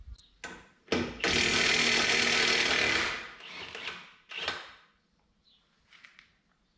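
Power tool run on a tractor wheel's nuts, one steady run of about two seconds, then a few short bursts.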